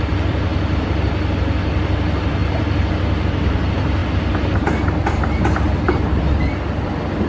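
Steady low rumble of a large engine running, with a constant hum, and a few faint clicks and knocks about four and a half to six seconds in.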